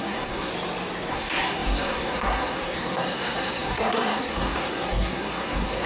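Kitchen clatter during food prep: scattered knocks and clinks of utensils and containers being handled, roughly a second apart, over a steady low hum.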